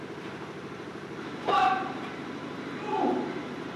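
A steady hum with two short snatches of a man's voice: a sharp syllable a little under two seconds in, and a brief low murmur a little after three seconds.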